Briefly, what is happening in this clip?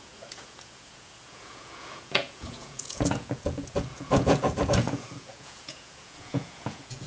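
Socket wrench with a 13 mm socket on an extension, working a fan-bracket bolt loose. Scattered sharp metal clicks.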